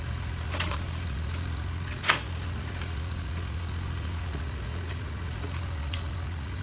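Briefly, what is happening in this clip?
Yanmar ViO35 mini excavator's three-cylinder diesel engine running steadily as the boom and bucket work into brush.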